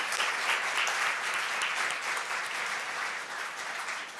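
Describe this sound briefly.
Audience applauding.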